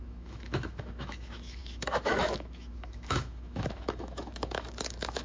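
Trading cards and packaging being handled at close range: light scrapes, rubs and small clicks of card stock and cardboard, with one sharper click about three seconds in, and the handling getting busier near the end.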